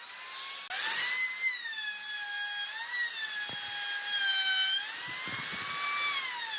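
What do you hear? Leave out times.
Handheld trim router cutting wood: a high motor whine whose pitch repeatedly sags and recovers as the bit bites into the wood.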